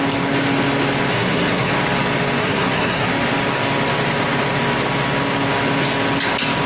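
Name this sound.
ratchet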